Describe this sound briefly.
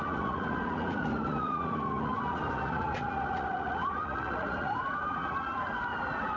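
Several police car sirens wailing at once, out of step with each other, each rising quickly and falling slowly in pitch, heard from inside a pursuing police car over its engine and road noise.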